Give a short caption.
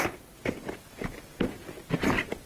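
Hands handling a long cardboard wand box: scattered taps, knocks and scrapes.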